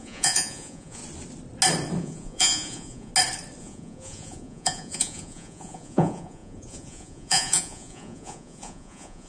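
A salad being tossed by hand in a glass mixing bowl: faint rustling of leaves and vegetables, with about nine sharp clinks and knocks against the glass at irregular intervals, one duller knock about two-thirds of the way through.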